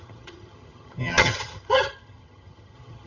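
ParaZero SafeAir parachute unit on a DJI Phantom 4 deploying unintentionally during handling: a sudden sharp pop about a second in, with a man's short exclamation over it. Light plastic clicks from handling the unit come before and after.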